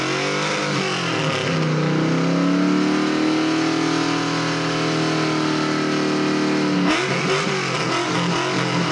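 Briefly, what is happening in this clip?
TVR roadster's engine revved while parked.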